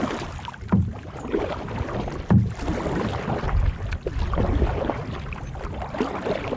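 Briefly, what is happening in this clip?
Kayak paddle strokes splashing through the water as the kayak is paddled hard.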